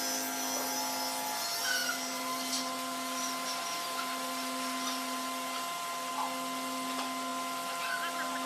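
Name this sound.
machine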